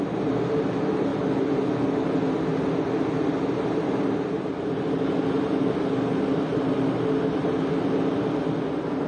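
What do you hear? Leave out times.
Steady drone of a tanker's engine and machinery heard on deck as the ship comes in to berth, a constant hum holding several low tones.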